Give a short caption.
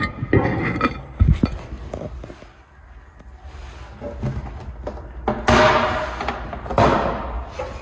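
Toilet flushing.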